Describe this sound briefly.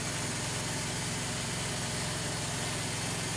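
Band sawmill's engine running steadily.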